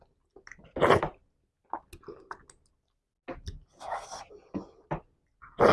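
Close-miked chewing and mouth sounds of a person eating amala, a soft yam-flour swallow, with tomato sauce by hand. The sounds come in short, uneven bursts, with a brief pause about two and a half seconds in.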